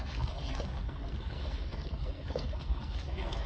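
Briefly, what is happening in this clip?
Small waves lapping and splashing softly against shoreline rocks, over a steady low rumble.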